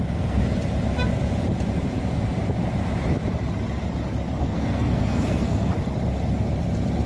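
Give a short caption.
CNG auto-rickshaw engine running steadily, heard from the passenger seat with road and wind noise.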